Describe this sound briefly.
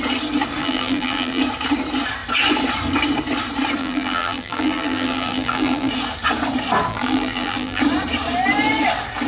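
Cow being hand-milked: repeated squirts of milk hitting the pail in quick, uneven strokes.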